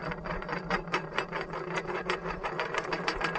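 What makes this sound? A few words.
machine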